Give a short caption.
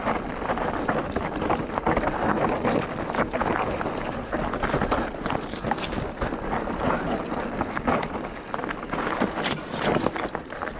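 E-bike being ridden over a rough trail: continuous irregular rattling and crunching of tyres and bike over stones and loose ground.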